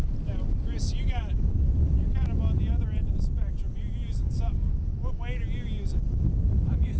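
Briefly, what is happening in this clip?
Wind buffeting the microphone in a steady low rumble, with bits of indistinct talk over it.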